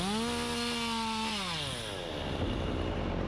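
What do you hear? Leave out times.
Two-stroke chainsaw running hard.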